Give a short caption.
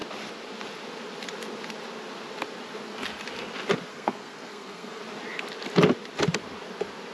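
Honey bees buzzing steadily around an open hive, with a few short knocks from the wooden hive boxes and frames being handled.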